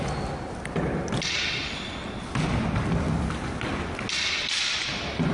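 Footsteps thudding and scuffing on a wooden floor during hand sparring, with a few sharp knocks scattered through.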